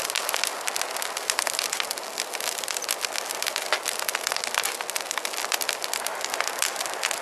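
Wood campfire crackling: irregular sharp snaps and pops over a soft, steady hiss.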